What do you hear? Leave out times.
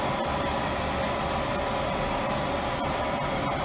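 HVLP spray-tan turbine running with a steady whir, like a hair dryer. The spray gun hisses louder in short bursts of misting.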